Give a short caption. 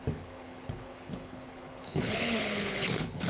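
12-volt cordless drill driving machine screws through a ball mount into threaded inserts in a plastic hull.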